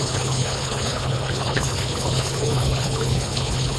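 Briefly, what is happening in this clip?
Pot of water at a rolling boil, bubbling and churning steadily, over a steady low hum.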